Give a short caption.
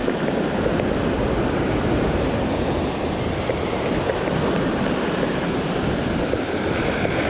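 Ocean surf breaking and washing over a rock ledge, a steady rush, with wind buffeting the microphone.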